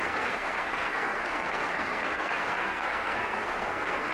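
Conference audience applauding steadily to welcome a speaker to the podium.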